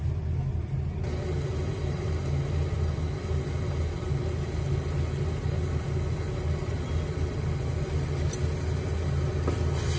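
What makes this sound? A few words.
ladle and pot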